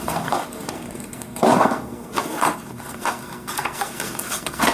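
Handling noise from a cardboard vacuum-tube box being opened and a tube taken out: a sharp click about one and a half seconds in, a few lighter taps after it, and a short rustle of cardboard near the end.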